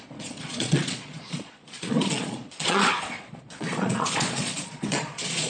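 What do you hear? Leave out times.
A Bichon Frisé and a larger white dog play-fighting, growling and whimpering in rough bursts with a few louder sharp outbursts.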